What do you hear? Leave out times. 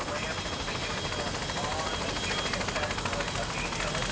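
Boeing CH-46 Sea Knight tandem-rotor helicopter taxiing with its rotors turning. Its twin turboshaft engines give a steady high whine over the rotor rumble, and the sound grows louder over the first two-thirds as it comes closer.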